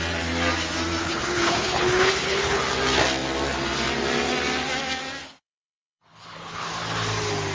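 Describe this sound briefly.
Several racing motorcycle engines running at high revs as the bikes pass, their pitch sweeping up and down.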